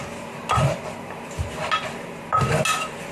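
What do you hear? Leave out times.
A metal spoon and a wooden pestle knocking against a clay mortar as papaya salad is tossed and pounded. There are about five sharp clinks, unevenly spaced, each with a brief ring, and the first is the loudest.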